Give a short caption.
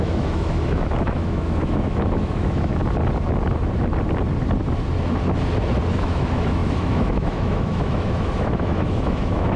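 A 25 hp outboard motor running hard at high throttle, pushing a jon boat on plane on a stainless steel prop, with heavy wind buffeting the microphone and water rushing past the hull. The prop overloads the engine, holding it about 500 RPM lower than the aluminum prop did.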